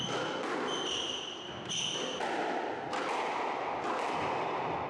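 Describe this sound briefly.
Squash rally.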